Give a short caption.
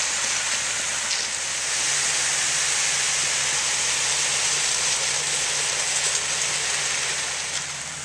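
Concrete mixer truck running while it discharges: a steady engine hum under a loud continuous hiss of wet concrete sliding down the chute onto the rebar slab.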